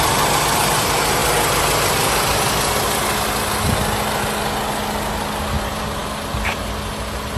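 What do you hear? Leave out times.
Volkswagen Golf 7 GTI's 2.0 TSI turbocharged four-cylinder engine idling steadily with the bonnet open.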